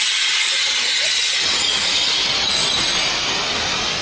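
Steam locomotive venting steam from its cylinder drain cocks, a loud steady hiss that grows fuller and deeper about one and a half seconds in.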